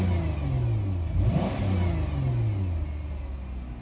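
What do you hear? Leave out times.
2011 Chrysler Town & Country's 3.6-litre V6 idling in neutral.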